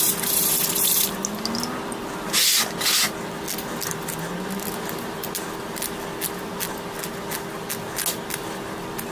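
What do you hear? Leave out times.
A brush scrubbing a photopolymer stamp plate in a basin of water, washing out the unexposed polymer, in two long stretches of hissy scrubbing with water splashing. Short clicks and knocks of handling come before and after.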